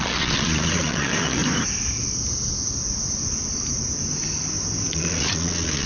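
Insects in summer streamside vegetation keep up a steady high-pitched trill, with a louder rushing noise over it for the first two seconds and a few faint clicks.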